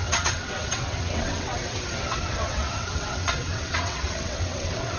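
Steak, chicken and vegetables sizzling on a flat-top hibachi griddle, with a few sharp clicks of metal spatula and knife against the steel cooking surface.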